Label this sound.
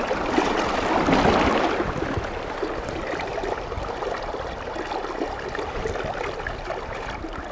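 river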